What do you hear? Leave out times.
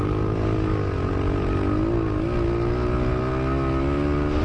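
Honda XR100's small air-cooled single-cylinder four-stroke engine under hard throttle, heard from on board. The pitch climbs and drops back again and again as it pulls through the gears, with a few short dips where the throttle is closed for turns. Wind rush is mixed in with the engine.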